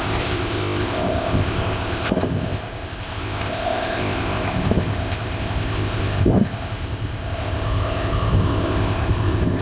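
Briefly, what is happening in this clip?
The four-cylinder diesel engine of a John Deere 270 skid steer running steadily.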